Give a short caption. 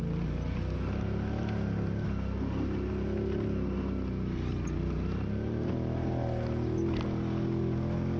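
Can-Am ATV engines running on the move, their revs rising and falling.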